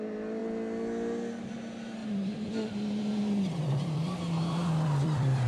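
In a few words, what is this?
rally car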